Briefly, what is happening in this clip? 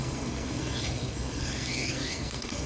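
Outdoor ambience of many short, high chirps repeating irregularly, with a faint high pulsing buzz above them, over a low steady rumble.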